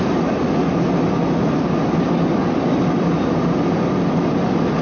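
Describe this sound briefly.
Steady cabin noise of an Airbus A320-216 in cruise, heard from a window seat: the rush of air along the fuselage mixed with the sound of its CFM56 engines, with a thin steady tone above it.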